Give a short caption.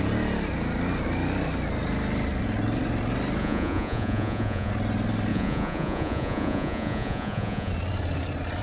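Aprilia Tuareg 660's parallel-twin engine running under throttle while the bike is ridden off-road, heard from the rider's helmet.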